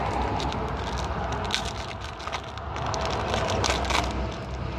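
Foil wrapper of a Topps baseball card pack crinkling and tearing as it is ripped open, a run of sharp irregular crackles, over a steady low rumble of road traffic.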